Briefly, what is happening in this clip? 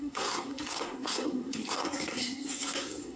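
Sharp clicks and knocks of hard objects being handled.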